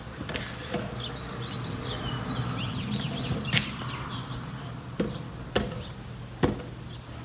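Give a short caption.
Stunt kick scooter rolling on a concrete driveway, faint.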